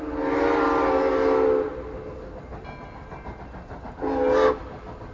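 Steam locomotive chime whistle on the Southern 630 and 4501 doubleheader, blowing a long blast, then a short one, then another long blast that begins near the end, each a chord of several steady tones.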